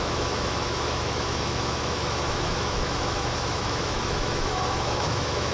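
Steady background hiss with a faint low hum: room noise on a lecture recording, with no clear event in it.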